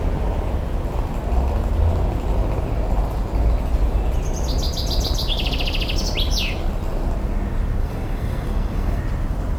St. Gallen (CH), morning bird
recorded june 8, 2008. - project: "hasenbrot - a private sound diary"